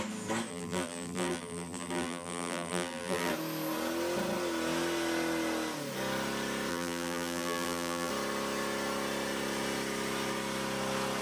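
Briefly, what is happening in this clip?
Diesel Pro Street 4x4 drag truck engine revved hard in repeated blips.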